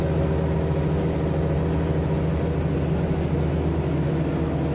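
Scania L94UB bus's diesel engine idling steadily, heard from inside the passenger saloon.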